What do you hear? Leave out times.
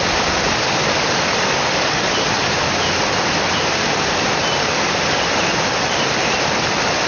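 Water splashing down a tiered cascade of stone blocks into a pool, a steady, unbroken rush.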